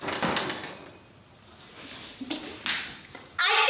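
A short rustling swish and a couple of light knocks. About three and a half seconds in, a child starts singing loudly.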